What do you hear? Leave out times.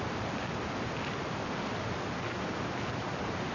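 Steady rushing of flowing water, like a mountain creek, holding an even level throughout.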